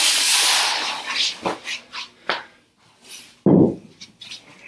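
A folded pad being slid across a concrete floor by hand, a scraping rustle for about the first second, followed by a few light clicks. About three and a half seconds in comes a single dull thud, the loudest sound, as something is set down on the floor.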